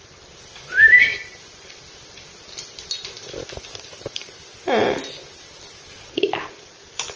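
A dog whining: a short rising whine about half a second in, then a longer falling whine about four and a half seconds in, with scattered light clicks and taps between and a brief sound near the end.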